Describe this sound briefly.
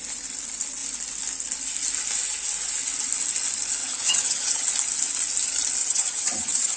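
Chopped chicken cutlet mixture sizzling in hot oil in a frying pan as spoonfuls are dropped in, with a few short knocks of the spoon against the pan and bowl.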